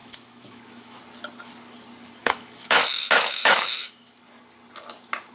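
Steel leather-stamping letter punches handled on a granite slab, clinking against each other and the stone: a light tick, a sharp click, then about a second of metal clatter, and two light taps near the end.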